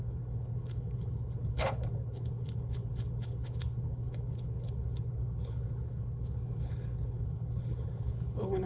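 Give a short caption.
Teeth of a small plastic comb scratching a dry, flaking scalp between braids: a rapid run of fine scrapes and clicks.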